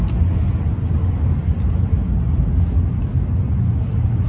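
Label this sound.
cricket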